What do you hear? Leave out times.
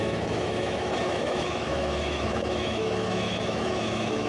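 Electric mixer running steadily at high speed, its whisk whipping cream in a metal bowl.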